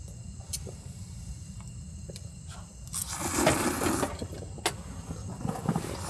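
Ramen noodles being slurped: one loud slurp a little past halfway and more slurping near the end. A couple of sharp clicks sound earlier, over a low steady hum.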